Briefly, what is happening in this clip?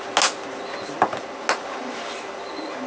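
Six sharp clicks and taps, irregularly spaced, as a Samsung Galaxy S4's plastic and metal frame parts are pressed and handled on a work surface.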